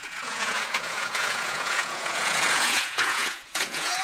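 Skateboard wheels rolling over rough, gritty asphalt, a continuous loud grinding roll. There are a few sharp clacks, several of them close together in the last second.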